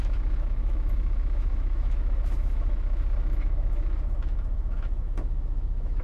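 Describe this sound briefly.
Steady low rumble of the parked semi truck's engine idling, heard from inside the sleeper cab. A few light clicks and taps of things being handled sound over it.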